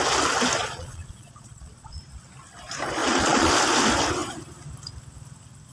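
Small sea waves washing against a rocky seawall, in two soft swells of water noise that rise and fall, with a low steady rumble underneath.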